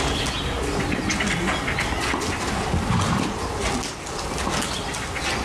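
Chestnut horse walking and turning loose on arena sand, its hooves making soft irregular steps, with a short louder low sound about two and a half seconds in. Birds chirp in the background.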